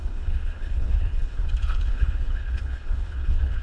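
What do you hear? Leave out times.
Muffled, steady low rumble from a GoPro in its underwater housing being carried and moved.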